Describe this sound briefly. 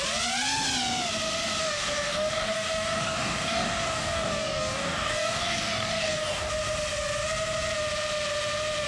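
5-inch FPV quadcopter on a 6S battery in flight.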